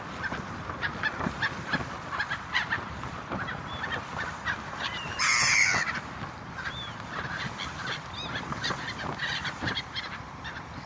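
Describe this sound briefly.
Gulls calling again and again around a moving passenger ferry, in short squawks.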